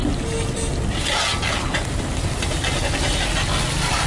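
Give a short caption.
Chicken liver pieces deep-frying in hot oil in a large iron kadai, the oil bubbling and sizzling as metal skimmers stir through it.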